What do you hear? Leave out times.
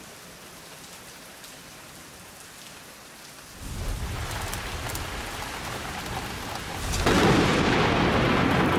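Thunderstorm: faint steady rain.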